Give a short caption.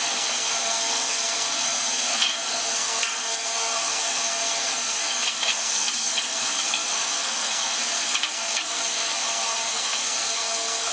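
Two-stage plastic recycling extruder running.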